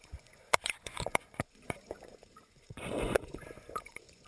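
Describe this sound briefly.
Water sloshing and gurgling around an underwater camera near the surface.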